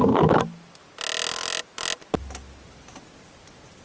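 Leather seat cover being handled and pulled across the sewing-machine bench: a short loud clatter, about half a second of rustling and sliding, and a sharp knock a couple of seconds in.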